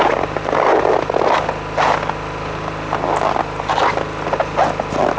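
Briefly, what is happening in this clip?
A quilted fabric cover rustles and scrapes in irregular bursts as it is pulled over a snowmobile, with footsteps in snow. A steady low hum runs underneath.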